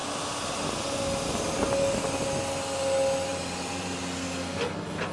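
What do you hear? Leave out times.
Heavy machine running steadily as it moves over rough ground, with a constant whine over its engine.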